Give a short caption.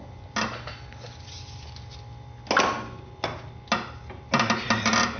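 Metal parts clinking and knocking against each other as a starter motor and its mounting bolts are worked into place by hand.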